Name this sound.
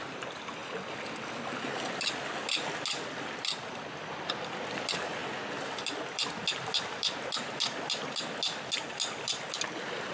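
knife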